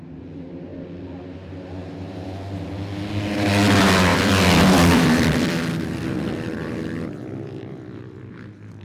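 Ice-racing motorcycles on screw-studded tyres passing close by. The engine sound and a rushing hiss build to a loud peak about three and a half to five and a half seconds in, then drop in pitch and fade as the bikes go away.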